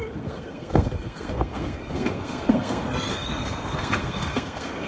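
Steel wheels of a pedal-powered rail bike rolling along the track: a steady rumble with irregular clacks, and a thin high whistling tone about three seconds in.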